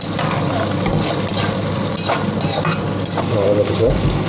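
Food frying in a pan with a steady sizzle while it is stirred, a metal utensil knocking and scraping against the pan in irregular sharp clicks.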